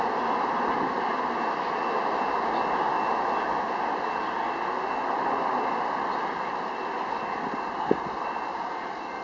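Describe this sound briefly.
Steady outdoor rumble of a Metra commuter train approaching in the distance along straight track, with a faint continuous high tone.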